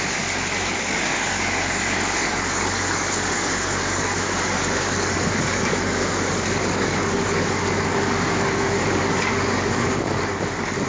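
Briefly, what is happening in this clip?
Multicrop basket thresher running steadily while threshing green moong (mung bean) plants, a continuous even machine drone with a low hum and a high hiss.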